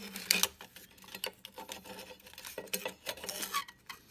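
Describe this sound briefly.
A circuit board with its capacitors knocking and scraping against a steel power-supply chassis as it is fitted in by hand: a run of uneven clicks and clatters.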